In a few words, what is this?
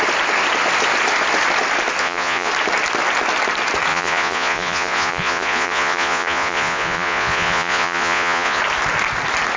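audience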